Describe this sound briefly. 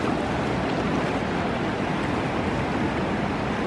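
Shallow ocean surf washing in over the sand and splashing, a steady rush, with wind rumbling on the microphone.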